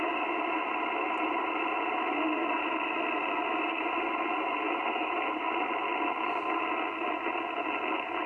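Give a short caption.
Ten-Tec Argosy 525 shortwave transceiver's receiver putting out steady band noise and static through its speaker, cut down to a narrow voice-width audio band, while the dial is tuned across the band.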